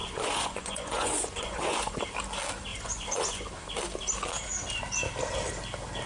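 Close-miked chewing and crunching of crisp raw field crab papaya salad and fresh vegetables. There is a crunchy bite about every three-quarters of a second, and they grow quieter after about four seconds.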